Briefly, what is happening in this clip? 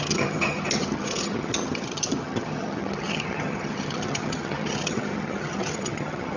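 Kitchen knife cutting a cucumber into rough chunks that drop into a stainless-steel mixer-grinder jar.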